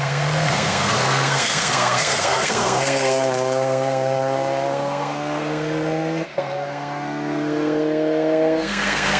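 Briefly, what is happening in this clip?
Rally cars driven flat out on a gravel stage one after another, among them a Subaru Impreza and a Renault Mégane coupé. Each engine climbs in pitch, drops sharply at a gear change and climbs again, over and over.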